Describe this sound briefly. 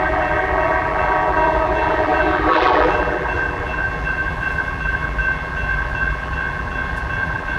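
Siemens ALC-42 Charger locomotive's multi-tone horn sounding a long, long, short, long pattern.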